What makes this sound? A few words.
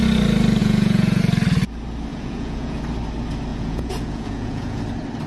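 motorcycle engine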